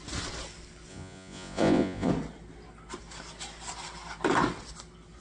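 Unpacking noise: bubble wrap rustling softly around a plastic hydroponic light panel, with three sharp knocks of hard plastic on the countertop, two close together about one and a half seconds in and one near the end.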